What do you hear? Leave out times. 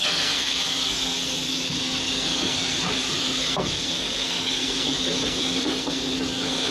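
Compressed air hissing out of an open RV bathroom faucet as the water lines are blown out. It comes in three bursts.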